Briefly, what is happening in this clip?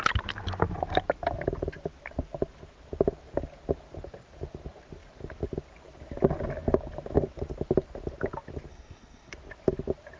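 Muffled water noise heard through a camera held underwater.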